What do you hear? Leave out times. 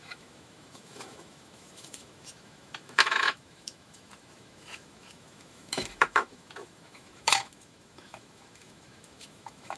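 Irregular clicks, knocks and a short scrape of small plastic parts being handled as the flyer and bobbin of an Electric Eel Wheel Nano e-spinner are taken apart for lubricating; the motor is not running.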